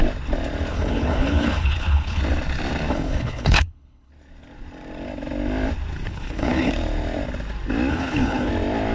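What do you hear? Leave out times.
Dirt bike engine revving up and down over and over as the bike is ridden hard along a trail, with wind buffeting the microphone.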